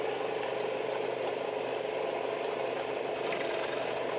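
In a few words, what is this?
drill press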